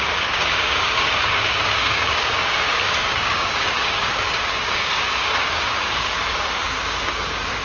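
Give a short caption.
OO gauge model D49 4-4-0 locomotive and four Pullman coaches running along the track.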